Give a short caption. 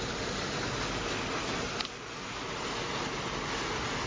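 Car driving through deep floodwater, heard from inside the car: steady engine and road rumble with water rushing and splashing around the wheels.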